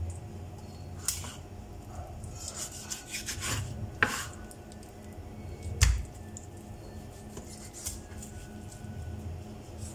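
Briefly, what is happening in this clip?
A kitchen knife slicing raw chicken breast off the bone on a wooden cutting board: soft cutting and scraping with scattered knocks of the blade on the board.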